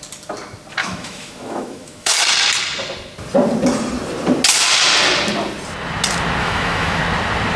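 10 m air pistol (4.5 mm) shots on an indoor range: two sharp cracks about two and a half seconds apart, each with a short echo, among smaller knocks. A steady hiss takes over from about six seconds in.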